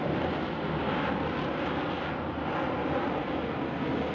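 USMC F-35B Lightning II hovering in short-takeoff/vertical-landing mode, its F135 jet engine and shaft-driven lift fan running at high power: loud, steady jet noise.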